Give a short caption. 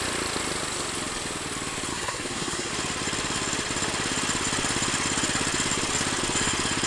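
Woodland Mills HM122 portable bandsaw mill running, its gasoline engine driving the band blade through a log as a slab is sawn off.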